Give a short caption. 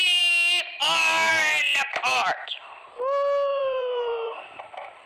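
A high-pitched voice calling out and cheering in drawn-out wordless cries.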